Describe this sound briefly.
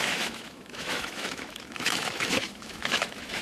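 A white plastic tarp crinkling and crackling as it is pulled off and bunched up, in irregular fits and starts.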